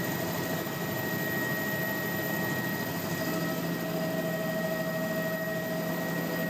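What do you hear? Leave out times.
Helicopter engine and rotor heard from inside the cabin in flight: a loud, steady drone with a high whine held at one pitch.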